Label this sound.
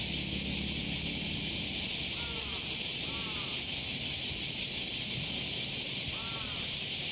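cicada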